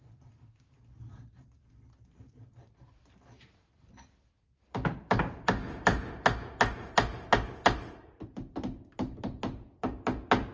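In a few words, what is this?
mallet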